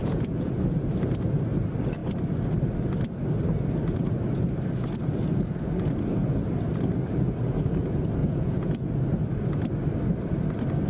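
A car driving, its steady road and engine noise running low and loud, with a few scattered light clicks.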